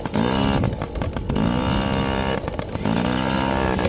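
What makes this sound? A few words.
dirt bike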